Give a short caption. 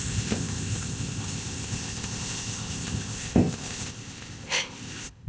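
Chicken-skin-wrapped burgers and chicken thighs sizzling on a grill grate.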